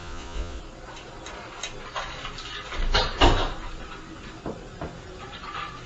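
Scattered light knocks and clicks, with a heavier thud and a cluster of sharper knocks about two and a half seconds in.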